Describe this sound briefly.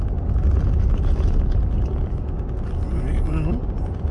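Truck driving along a road, heard from inside the cab: a steady engine drone with tyre and road rumble.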